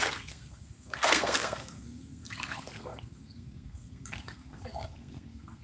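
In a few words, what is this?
wading water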